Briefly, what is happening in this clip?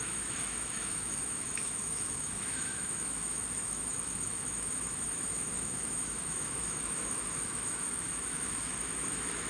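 Steady, high-pitched chorus of insects trilling without pause.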